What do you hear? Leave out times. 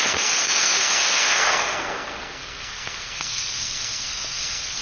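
Xplode Smoke Bird smoke firework hissing as it pours out blue smoke while lying on the ground instead of flying up, which the user thinks comes from laying it on the wrong side.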